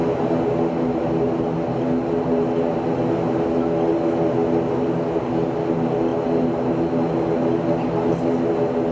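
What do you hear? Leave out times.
Airliner's engines heard from inside the cabin while the plane taxis before take-off: a steady drone with a hum of several even tones.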